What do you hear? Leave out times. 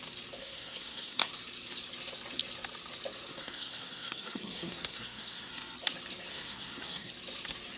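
Young marginated tortoises biting and tearing shredded collard leaves: small crisp crunching clicks, scattered irregularly over a steady hiss.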